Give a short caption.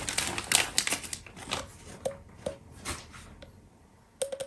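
Plastic treat packet crinkling and rustling in the hands: scattered faint crackles.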